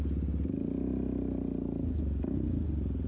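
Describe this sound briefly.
Suzuki DR-Z400SM's single-cylinder four-stroke engine and exhaust under way, heard from on the bike, its pitch dipping and rising as the rider rides through traffic.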